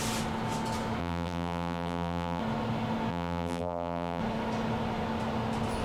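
Fast inclined elevator running, a steady mechanical hum with a constant low tone, and one brief knock about three and a half seconds in.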